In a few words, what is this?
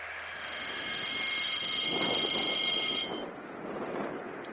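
train horn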